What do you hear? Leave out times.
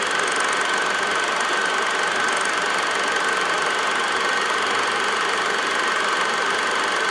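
A steady machine-like running noise with a constant high whine over an even hiss.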